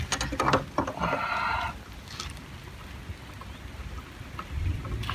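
Pliers clicking and scraping on a stuck, rusted handlebar bar-end slider of a Suzuki GSX-R 1000 K1 as it is forced out: a few sharp clicks, then a short rasping scrape about a second in, with further clicks later. Light rain patters underneath.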